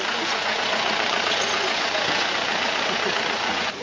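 A jeep driving over a rough road of loose rocks: a steady, dense noise of tyres crunching over stones with the engine running underneath. It stops abruptly just before the end.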